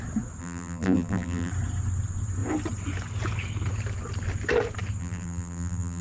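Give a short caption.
Hands splashing and sloshing in shallow creek water at a plastic bucket.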